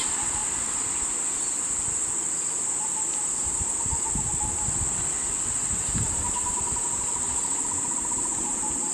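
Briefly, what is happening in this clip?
A steady, high-pitched insect chorus drones without a break.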